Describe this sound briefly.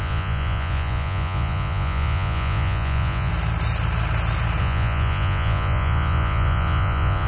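Tractor diesel engine running steadily while hauling a heavy trailer load of sugarcane across a field, with a low pulsing note.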